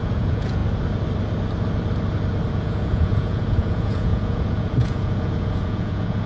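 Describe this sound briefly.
Steady hum of an idling engine running throughout.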